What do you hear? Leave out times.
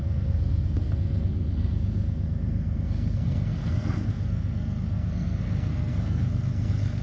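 Diesel-electric freight locomotives in Union Pacific livery approach and pass close by, their engines making a steady, heavy low rumble.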